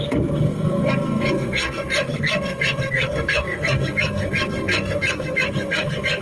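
A round hand file rasps in quick back-and-forth strokes, about three a second, on a small steel rifle-ejector blank clamped in a bench vise, while the ejector is filed to shape. A single sharp click comes a little under half a second in, over a faint steady hum.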